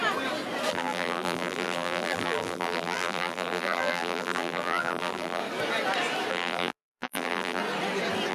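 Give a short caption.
Crowd chatter: many people talking at once in a busy, crowded hall, with no single voice standing out.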